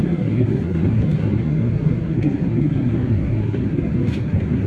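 Steady low rumble inside the passenger cabin of a Boeing 777 airliner taxiing, its engines running at low taxi thrust.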